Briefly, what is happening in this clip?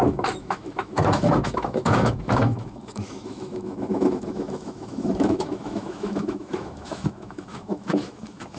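Footsteps, knocks and camera-handling bumps on the wooden floorboards of a pigeon loft.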